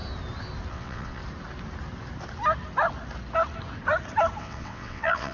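A Shetland sheepdog barking: about six short barks in quick succession, starting about halfway through, over a steady low rumble.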